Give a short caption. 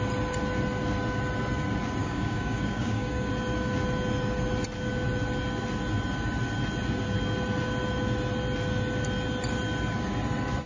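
Steady machinery drone with several constant whining tones over it, and a few light knocks.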